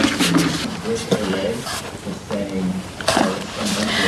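A cardboard doll box being opened by hand: light rustling and handling, with a short sharp scrape a little over three seconds in. A soft voice murmurs faintly underneath.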